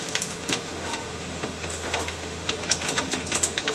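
Scattered clicks and scrapes of hard crab shell as live mud crabs are handled and cleaned in a basin of water, over a steady low hum.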